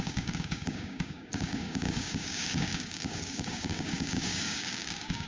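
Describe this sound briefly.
Consumer aerial fireworks cake firing a rapid, loud barrage of launches and bursts.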